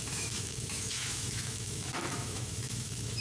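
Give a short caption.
Food frying on a teppanyaki steel griddle.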